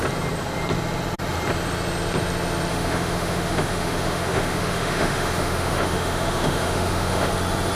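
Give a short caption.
Western Star semi truck's diesel engine running steadily in the cab as the fully loaded truck descends a steep grade in third gear direct.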